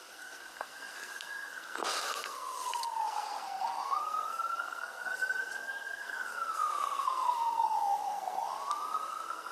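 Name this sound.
siren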